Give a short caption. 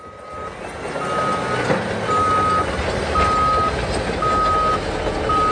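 Caterpillar crawler dozer reversing.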